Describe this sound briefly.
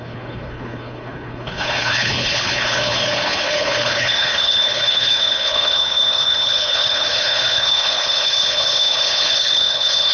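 Table saw cutting a 4-inch PVC port tube as the tube is turned in a cradle jig against the blade.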